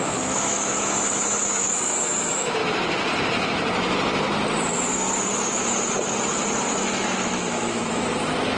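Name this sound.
backhoe engine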